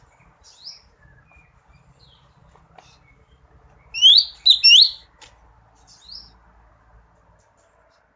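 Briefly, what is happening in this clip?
Cucak ijo mini (lesser green leafbird) calling.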